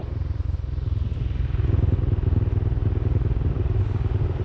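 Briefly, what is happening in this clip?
Yamaha Aerox 155 scooter's single-cylinder engine running while riding, its note easing off and picking up again several times with the throttle.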